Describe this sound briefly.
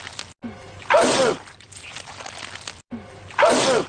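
A man sneezing wetly.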